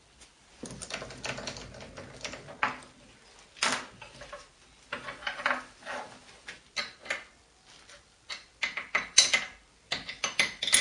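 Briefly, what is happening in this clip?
Irregular clinks, taps and short scrapes of small metal parts and tools handled against a mini lathe's bed and feet.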